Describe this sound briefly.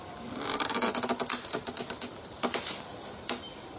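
Cord being drawn through and pulled tight around crossed wooden poles while jam knots are tied.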